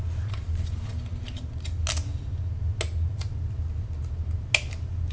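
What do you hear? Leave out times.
Scissors snipping through wrapping paper, close up, with paper handling and scattered sharp clicks.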